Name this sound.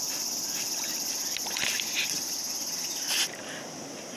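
insects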